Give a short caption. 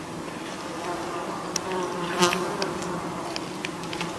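Flying insects buzzing steadily, with a wavering hum, and a few sharp clicks scattered through.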